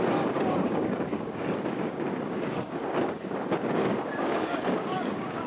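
Wind buffeting the camera microphone in a steady rumbling rush, with voices on the football pitch calling out now and then over it.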